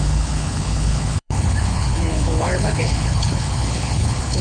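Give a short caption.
Water from a garden hose pouring into a hanging flower basket, with a low rumble of wind on the microphone.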